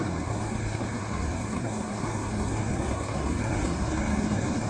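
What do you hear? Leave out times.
Sonalika RX 47 4WD tractor's 50 hp diesel engine running steadily under load as it pulls a rotary tiller through wet paddy mud.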